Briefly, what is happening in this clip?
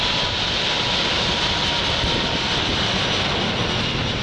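Jet airliner's engines spooling up for a takeoff roll.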